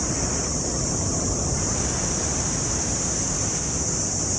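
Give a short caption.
A chorus of cicadas buzzing steadily at a high pitch, over a steady low rushing noise.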